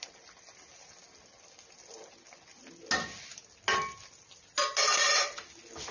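Syrup poured over a tray of cut baklava, sizzling and crackling in short bursts. There are two brief bursts about three and three and a half seconds in, then a louder one lasting about a second near the end.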